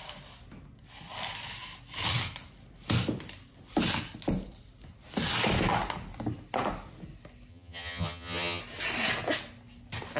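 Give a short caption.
Dry floral foam bricks crunching and crumbling under high-heeled shoes, in irregular crackling crunches as the heel and sole press into the foam and break it apart. The crunches come unevenly.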